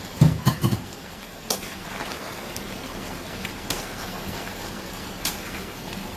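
Potatoes being tipped into thick dum aloo gravy in a pan, a few heavy thuds about half a second in, then the gravy sizzling steadily with occasional sharp clicks of a spoon against the pan.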